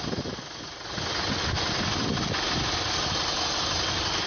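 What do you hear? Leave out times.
Iseki 467 tractor's diesel engine running as it is driven onto a truck.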